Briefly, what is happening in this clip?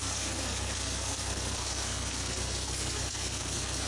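Belt conveyors running under a load of soil and rubble, the loose material rattling and pouring, over the steady hum of an engine running.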